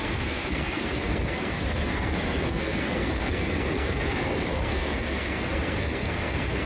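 Surf washing on a sandy shore, a steady rush, with wind buffeting the microphone in uneven low rumbles.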